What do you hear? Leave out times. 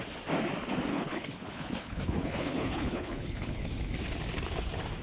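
Skis scraping and hissing over firm spring snow through a run of turns, with steady wind rushing over the microphone.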